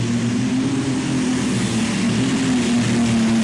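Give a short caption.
Engine of the Woody Woodpecker modified pulling tractor running at full throttle during a pull, its pitch wavering.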